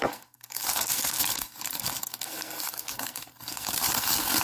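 Two quick knocks, then steady crinkling of the thin plastic netting sleeves on new makeup brushes as they are handled and unwrapped.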